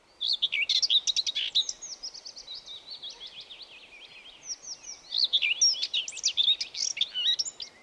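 A bird singing a rapid, varied run of chirps and trills, with a few brief pauses, stopping about seven and a half seconds in, over a faint steady hiss.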